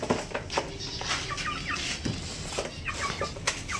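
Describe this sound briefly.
Hens clucking and flapping their wings as they are let out of their coop, with a few sharp knocks.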